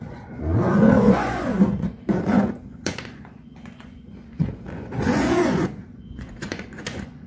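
Hard-shell VIP Aristocrat trolley suitcase rolled on its four spinner wheels over a floor, in two passes about a second long and some four seconds apart, with a few sharp clicks of the plastic shell between them.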